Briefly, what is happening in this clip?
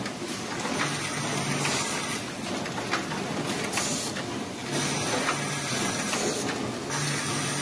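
Fully automatic DC connector cable soldering machine running its cycle.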